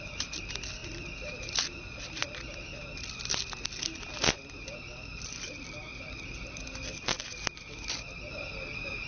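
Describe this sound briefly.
Paper wrapper being torn and crinkled off a compressed pu-erh tea ball right at the microphone: a run of irregular crackles and rips.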